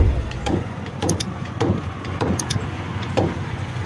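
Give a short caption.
A heavy knife chopping through fish on a cutting block.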